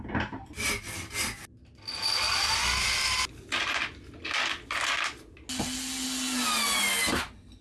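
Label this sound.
power drill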